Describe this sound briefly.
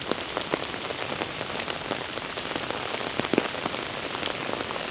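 Heavy rain falling steadily: a dense hiss of rain with many sharp individual drop ticks.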